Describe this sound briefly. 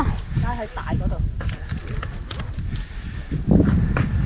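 Wind rumbling on the microphone in gusts.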